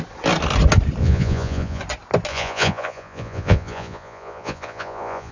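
Handling noise from a 12 V power plug and cable being worked into place by a car seat: a run of sharp plastic clicks and knocks with rustling between them, the loudest knock about three and a half seconds in.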